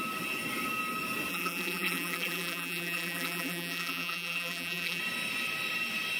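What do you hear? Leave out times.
Aircraft turbine noise on an airport apron: a steady rumble with a constant high whine of several tones, unchanging throughout.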